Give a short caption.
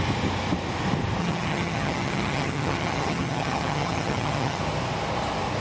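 Steady city traffic noise: a constant rumble and hiss of passing road vehicles, with a faint steady hum underneath.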